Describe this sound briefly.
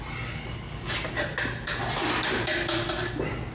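Scattered light clicks, knocks and rustling as a plastic paint container, rag and brushes are handled.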